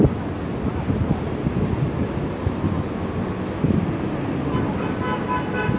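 Street traffic noise with wind rumbling on the microphone. Near the end, a pitched tone with several overtones sounds for about a second and a half.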